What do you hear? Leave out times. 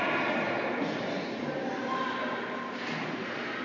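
Spectators' voices in an indoor ice rink: overlapping talk and shouts from the stands.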